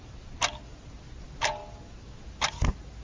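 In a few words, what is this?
clock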